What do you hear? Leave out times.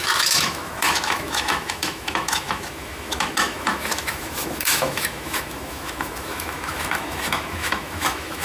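Irregular clicks, knocks and rattles of a screwdriver and small parts against the black plastic housing of a Medion MD82464 CD radio being taken apart, as screws are turned out and circuit boards lifted loose.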